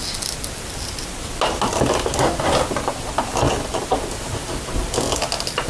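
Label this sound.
action figure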